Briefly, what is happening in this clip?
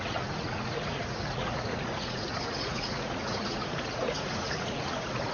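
Running river water, a steady even wash of noise.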